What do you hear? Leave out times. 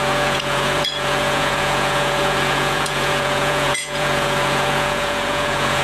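Plastic extruder running with a steady motor hum while a steel scraper works at the hot die screen, giving scattered sharp metallic knocks and clinks.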